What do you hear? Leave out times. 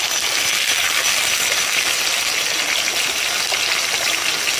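Pork, mushrooms and vegetables sizzling in a clay pan.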